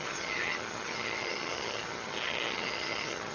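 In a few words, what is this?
metal lathe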